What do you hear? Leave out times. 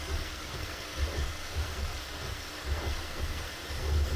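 Bambu Lab 3D printers running: a steady rush of cooling fans over irregular low thuds from the moving axes.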